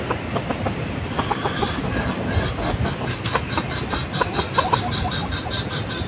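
Wild red junglefowl rooster foraging in dry leaf litter: short rustles and scratches with soft clucks. Behind it runs a faint rapid pulsing call, about six pulses a second.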